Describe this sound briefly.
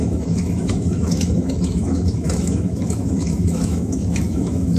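Dishwasher running: a steady low hum from its wash pump under continuous water spraying and splashing inside the tub.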